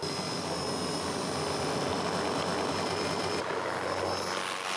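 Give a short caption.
The propeller and motor of a small propeller-driven wheeled robot running with a loud, steady whirr and a high whine as the robot drives past.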